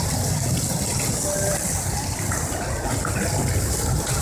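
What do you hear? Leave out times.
Water jets of the Tinguely Fountain's metal kinetic sculptures spraying and splashing into the basin, a steady rushing over a low rumble.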